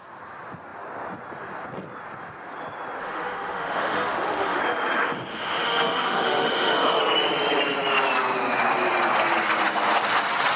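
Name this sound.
jet aircraft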